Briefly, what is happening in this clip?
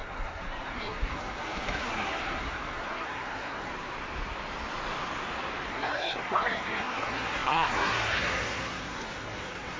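Road traffic on a multi-lane city street.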